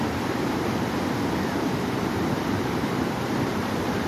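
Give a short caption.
Flood-swollen, muddy mountain river rushing over rocks: a steady, unbroken rush of water.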